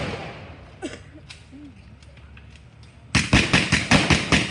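Blank gunfire from re-enactors' weapons: a couple of faint single shots, then, a little past three seconds in, a rapid, even string of about eight loud shots at about six a second, typical of an automatic weapon.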